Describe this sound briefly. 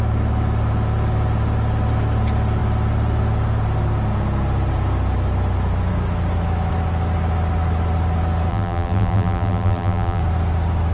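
Cessna 172's piston engine and propeller droning steadily, heard from inside the cabin.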